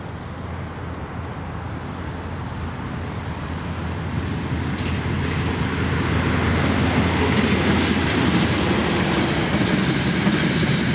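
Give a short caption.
KiwiRail DX-class diesel-electric locomotive hauling a train past at speed.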